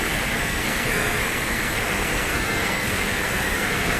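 Steady outdoor background noise: an even hum and hiss with no distinct events.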